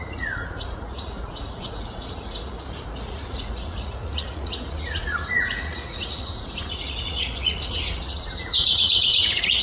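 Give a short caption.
Birds calling.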